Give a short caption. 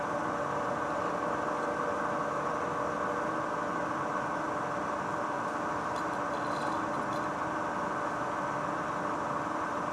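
Wood lathe running steadily with a constant hum.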